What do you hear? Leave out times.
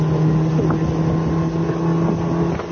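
Boat motor running steadily under way.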